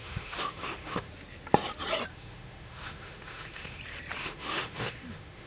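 Cleaver slicing raw beef on a wooden chopping board: irregular soft scraping strokes of the blade through the meat and against the wood, with one sharp tap about one and a half seconds in.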